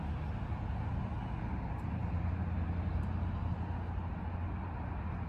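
Steady low engine rumble of a motor vehicle, heard from inside a car cabin. It swells a little around the middle.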